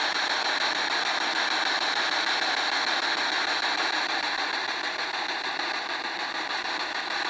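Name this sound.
spirit box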